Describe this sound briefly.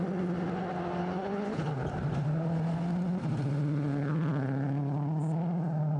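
World Rally Car engines, turbocharged 2.0-litre four-cylinders, revving hard as the cars pass on a gravel stage, the pitch climbing and dropping with each gear change.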